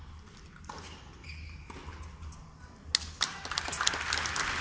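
Tennis ball struck with rackets during a rally, a few separate hits, then the crowd starts applauding about three and a half seconds in, the clapping swelling as the point ends.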